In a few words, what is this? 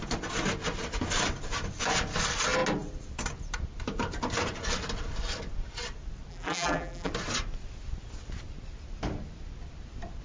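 handling noise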